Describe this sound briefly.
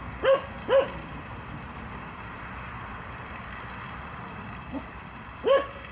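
A dog barking off to the side.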